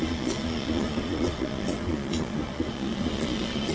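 Modern low-floor electric tram pulling away along the track: a steady electric hum over a low rolling rumble, with sharp clicks about twice a second.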